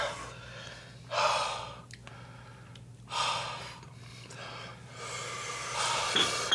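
A man breathing hard through his mouth against the burn of an extremely hot chili sauce, with sharp gasping breaths about every two seconds and a longer exhale near the end. Two short clicks, like mouth or lip smacks, come just before the end.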